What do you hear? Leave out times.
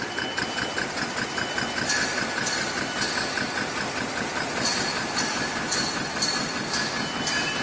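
Polystar RH wicketer bag-making machine running, with a fast, even clatter from its repeating cycle.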